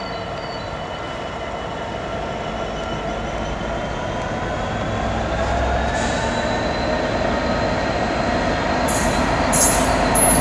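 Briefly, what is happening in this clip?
EWS Class 66 diesel locomotive, with its two-stroke V12 engine, approaching at the head of a freight train.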